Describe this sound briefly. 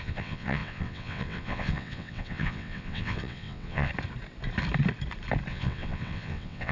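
Wind buffeting a body-worn camera's microphone in a low rumble, with irregular crunching footsteps and rustling as the wearer walks along a dry grass and dirt path.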